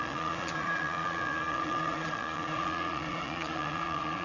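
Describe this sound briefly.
Lymow One robotic lawn mower's electric motors running steadily as it mows grass, a low hum with a higher steady whine; the hum dips briefly a few times.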